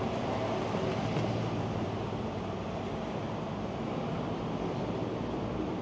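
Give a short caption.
Downtown street traffic: a steady hum of passing and idling vehicles.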